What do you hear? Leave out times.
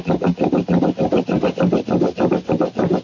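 Crayon rubbing quickly back and forth over paper laid on a cardboard leaf cutout, a fast run of scratchy strokes.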